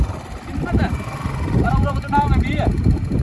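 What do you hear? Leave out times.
Indistinct voices over a steady low rumble.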